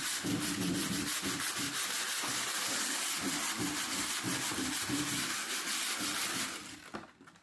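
Fine sandpaper rubbed by hand in quick back-and-forth strokes over the painted top of a wooden bedside table, several strokes a second, knocking back the worn top coat ready for paint. The sanding stops about three-quarters of the way through, leaving only a faint tick or two.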